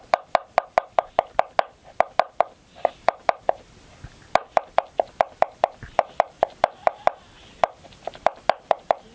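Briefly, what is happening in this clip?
Knife chopping a vegetable on a wooden cutting board.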